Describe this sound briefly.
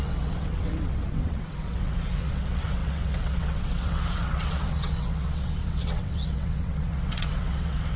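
Radio-controlled race cars running on a track, their motors making high whines that rise and fall in pitch as the cars pass, over a steady low rumble.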